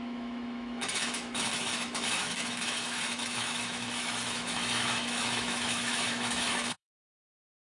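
Electric arc welding on a steel tube frame: the arc crackles steadily, starting about a second in over a steady hum, and stops abruptly about seven seconds in.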